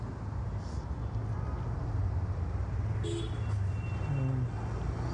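Street traffic noise: a steady low engine rumble from nearby motor vehicles, with a brief higher-pitched sound about two and a half seconds in.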